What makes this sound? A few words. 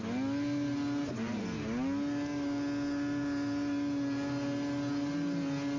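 snowmobile engine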